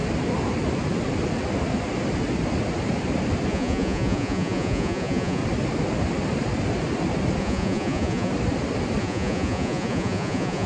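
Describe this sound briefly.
River rapids rushing: a steady, unbroken roar of fast water over rocks.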